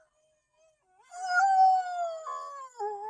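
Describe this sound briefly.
Black and tan coonhound howling.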